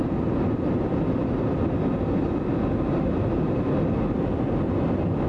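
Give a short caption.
Airbus A320 jet engines at takeoff power heard inside the cabin from a seat over the wing: a loud, steady roar with a faint steady whine over it, as the airliner lifts off and climbs.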